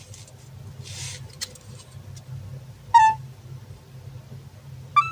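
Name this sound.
chirp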